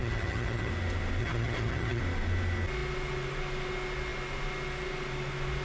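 Elegoo Neptune 4 3D printer running mid-print: a steady whir of its cooling fans with faint steady motor tones. The tones shift about two and a half seconds in, and there is a brief low bump about a second in.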